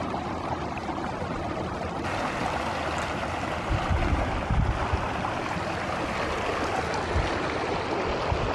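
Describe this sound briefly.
Shallow, clear mountain creek running over rocks: a steady babble of flowing water.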